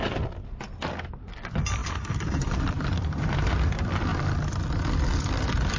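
Galvanized anchor chain rattling and clanking as it is paid out by hand over a boat's bow roller, with a sharp clank about one and a half seconds in, over a steady low rumble.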